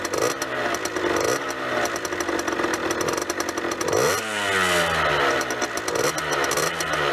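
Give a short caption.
Two-stroke crossmoped engine, with its exhaust restrictor plug pulled, idling and revved in a series of quick blips, each rising in pitch and falling back to idle.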